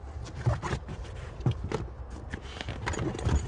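Camping gear being handled in a car trunk: a soft cooler bag is lifted by its strap off a plastic storage tote. There are irregular knocks and thumps as the bag and tote bump, with the strap's metal buckle clinking, the loudest thump about three seconds in.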